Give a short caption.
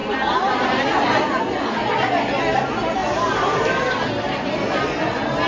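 Crowd chatter: many people talking at once in a steady babble of overlapping voices.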